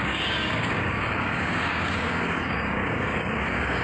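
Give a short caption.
Road traffic noise from motorbikes and cars driving through floodwater.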